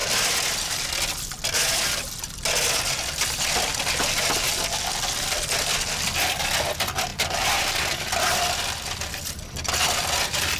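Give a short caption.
Water sloshing.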